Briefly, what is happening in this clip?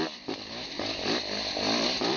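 Dirt bike engine being ridden hard around a motocross track, its pitch rising and falling over and over as the rider works the throttle through the turns.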